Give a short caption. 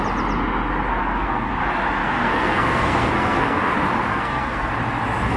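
Road traffic on a busy main road: cars passing by, with a steady wash of tyre and engine noise.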